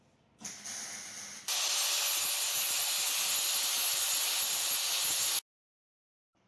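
Angle grinder grinding down weld beads on a steel square tube: a loud, steady grinding hiss with a constant whine through it, cutting off suddenly near the end. A shorter, quieter stretch of similar noise comes about half a second in, just before it.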